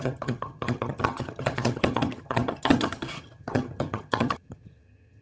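Metal spoon stirring a thick paste in a plastic tub, making quick taps and scrapes against the sides. The stirring stops about a second before the end.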